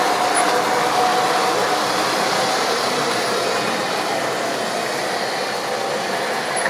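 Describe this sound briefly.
Model railway train running: the hum of its electric motor and its wheels running on the track.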